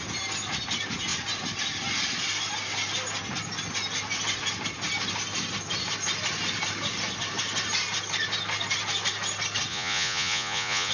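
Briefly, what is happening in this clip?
Komatsu D41PX crawler dozer working: the diesel engine runs with a steady hum while the steel tracks and moving gravel keep up a dense, continuous clanking and grinding.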